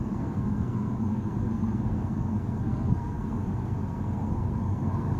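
Approaching diesel freight locomotive rumbling with a steady low engine hum, growing a little louder toward the end, with one short knock about three seconds in.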